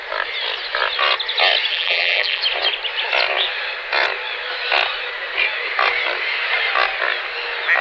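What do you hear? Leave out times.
Frog chorus: many short croaking calls overlapping.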